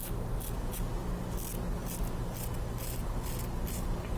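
Soluna safety razor with a KAI blade scraping stubble through shaving lather in a run of short, quick strokes, about two a second.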